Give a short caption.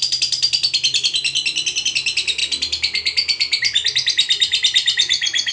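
Fischer's lovebird giving a long ngekek: a loud, rapid, high chattering trill that wavers up and down in pitch. It keeps going almost without a break.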